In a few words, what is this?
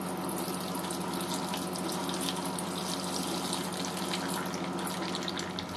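water pouring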